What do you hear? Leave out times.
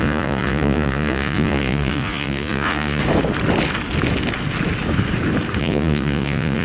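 Mountain bike riding over a dirt and gravel trail: tyres crunching and the bike rattling and knocking over bumps, under continuous wind rush on the microphone.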